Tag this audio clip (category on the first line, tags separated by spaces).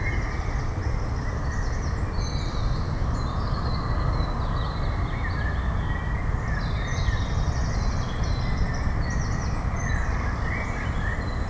Soundscapes > Nature
natural-soundscape soundscape nature field-recording raspberry-pi phenological-recording meadow alice-holt-forest